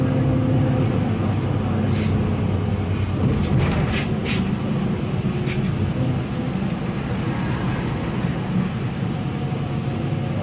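Solaris Urbino 8.9LE city bus under way, heard from inside the cabin: a steady low engine drone with road noise, and a few short rattles about three and a half seconds in.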